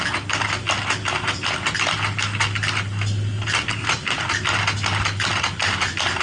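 Rapid, irregular plastic clicks and taps of a Chubby Puppies toy playset and puppy figure being handled and fitted together, over a faint low steady hum.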